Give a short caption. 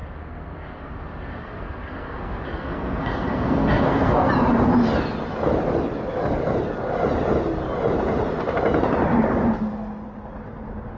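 Amtrak Siemens ACS-64 electric locomotive No. 662 leading a passenger train.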